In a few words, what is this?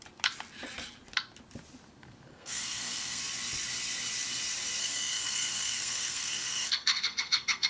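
robot motor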